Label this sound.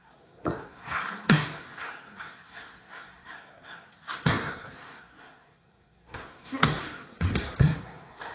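basketball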